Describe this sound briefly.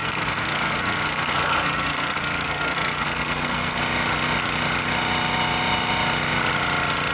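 Log splitter's 6.5 PS OHV petrol engine running steadily, driving the hydraulic pump while the ram pushes a log into the splitting wedge. Its tone shifts a few times as the ram works under load.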